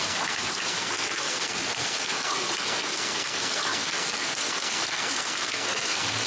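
Heavy hailstorm: hailstones and rain pelting down on roofs in a dense, steady clatter of countless fine ticks, with no let-up.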